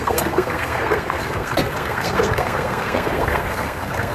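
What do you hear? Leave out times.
Water swishing and lapping along the hull of a small O'Day Daysailer sailboat under way, steady and fairly quiet, with a few faint knocks.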